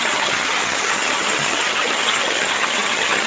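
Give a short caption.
Small rocky stream running over stones.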